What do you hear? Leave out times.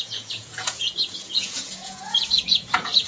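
Month-old kampung chicks peeping in quick runs of short high calls, with wing flutters and scuffling among them.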